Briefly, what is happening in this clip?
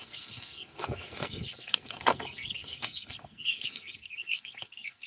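A flock of young guinea fowl keets and chicks peeping, a steady high chirping chorus, with scattered taps and knocks.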